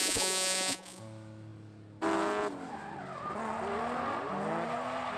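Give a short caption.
Drift car engines revving hard, the pitch climbing and falling over and over as the throttle is worked, with tyres squealing and skidding as the cars slide sideways.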